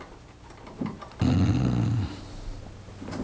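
A man's low, drawn-out "hmm" through closed lips while thinking, about a second in, lasting under a second.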